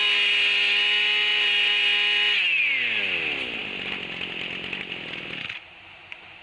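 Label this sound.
brush cutter engine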